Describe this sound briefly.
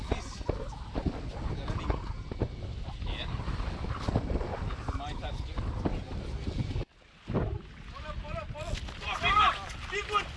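Wind buffeting a camera microphone on an open boat at sea, an uneven low rumble with scattered knocks and handling bumps.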